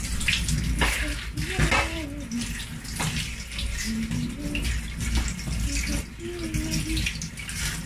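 Kitchen tap running into a stainless steel sink while food is peeled and rinsed by hand with a knife under the stream. There is one sharp knock about two seconds in.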